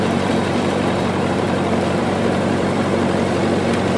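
Generator engine running at a steady, unchanging speed, a constant low hum.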